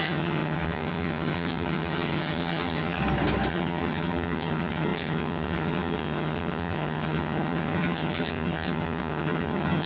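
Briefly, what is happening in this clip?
Long-reach excavator's diesel engine running steadily, with sharp metallic knocks now and then, in a few clusters.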